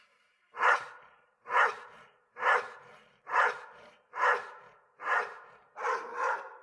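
An animal calling: eight short, loud calls about a second apart, the last two coming close together.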